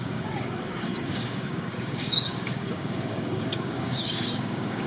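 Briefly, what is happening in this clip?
Baby long-tailed macaque crying: a string of shrill, very high squeals that arch up and down in pitch, coming in short bursts with gaps between them. These are the distress cries of an infant wanting to nurse.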